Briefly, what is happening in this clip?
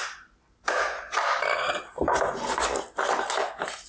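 A metal pick tool clicking and scraping against the hard plastic housing of a 2020 Mercedes-Benz CLA LED headlight while the wire harness connector's locking tabs are pushed in, with the housing knocking and rattling as it is handled. The sound comes as irregular short clicks and scrapes.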